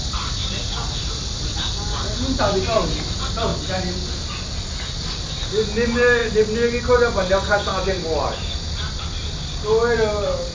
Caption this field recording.
Cicadas called, in the Park, Binaural recordings, Sony PCM D50 + Soundman OKM II